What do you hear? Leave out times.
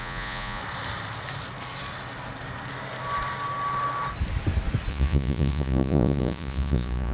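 Track tamping machine's engine running steadily, with an intermittent high warning tone sounding in beeps of varying length and a few sharp knocks.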